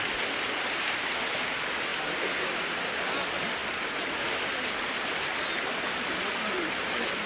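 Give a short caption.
Floodwater flowing across a road, a steady even rush with no distinct events.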